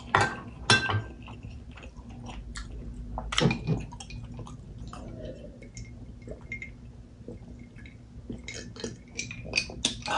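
Close-miked eating sounds: sipping soup broth from a spoon and chewing with sharp mouth clicks, then swallowing while drinking juice from a glass jar, with light clinks of spoon and glass.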